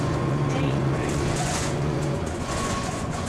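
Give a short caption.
Dennis Trident 2 bus's Euro 2 diesel engine with its ZF four-speed automatic gearbox, heard from inside the saloon.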